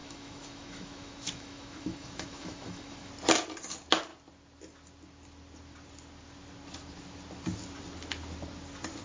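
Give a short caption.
Scattered small clicks and taps of fingertips and fingernails on the metal body of a Kodak Retina IIIS camera as a leatherette patch is pressed and stretched into place on the top plate.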